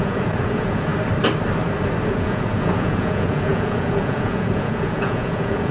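UTA FrontRunner commuter train running at speed, heard from the front of the leading car: steady rolling noise of wheels on rail, with one sharp click about one and a half seconds in and a fainter one near the end.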